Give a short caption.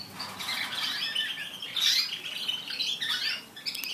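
Caged canary singing a long, rapid run of trills and chirps, with only brief pauses.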